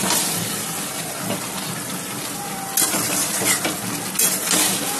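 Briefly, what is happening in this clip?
Chicken pieces and spice paste sizzling in oil in a metal kadai as a spatula stirs them.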